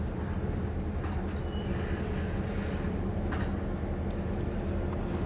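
Diesel locomotive engine running with a steady low drone as it pulls covered hoppers slowly over rough track. A few sharp metallic clanks and a brief high squeal come from the wheels and rail.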